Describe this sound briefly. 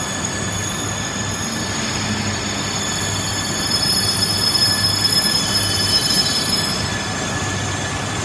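E3 series Tsubasa shinkansen arriving and slowing along the platform, its cars rolling past with a steady low hum.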